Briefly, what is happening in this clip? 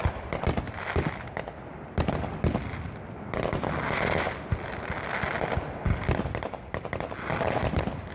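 Fireworks going off in a continuous barrage: rapid, overlapping bangs and crackling with no break.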